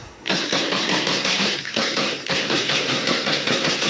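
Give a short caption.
WE Glock-style gas blowback airsoft pistol.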